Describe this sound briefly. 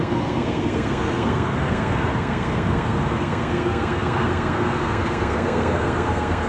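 Jet engines of a six-jet aerobatic formation flying overhead: a steady rushing noise with faint steady tones running through it.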